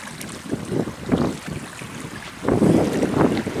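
Wind buffeting the microphone in uneven gusts, louder in the last second or so.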